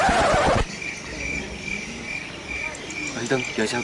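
A loud burst of rushing noise in the first second, then a small insect chirping steadily, a short high note repeating about three times a second.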